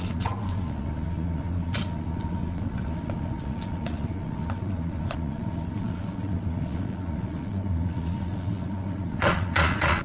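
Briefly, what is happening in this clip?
Silicone spatula scraping and clicking against a stainless steel mixing bowl as thick cake batter is scraped out and poured, over a steady low hum.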